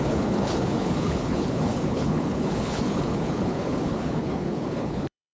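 Sea surf washing up a sandy beach: a steady rush of breaking waves and foam, with some wind on the microphone. It cuts off abruptly near the end.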